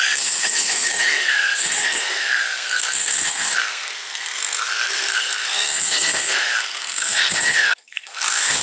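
Parkside hammer drill with a wide chisel bit, on its lowest setting, run in about six short bursts to chip parquet wood blocks loose from the floor; the motor's pitch rises and falls as the load changes.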